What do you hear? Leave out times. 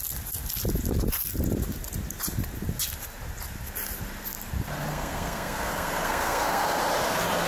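Outdoor street ambience with wind buffeting the microphone and scattered light clicks.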